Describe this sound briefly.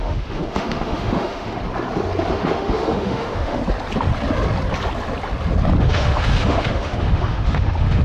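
Water splashing as a person and a dog run and wade through shallow river water, with wind buffeting the microphone.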